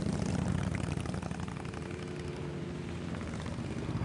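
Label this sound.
motorcycles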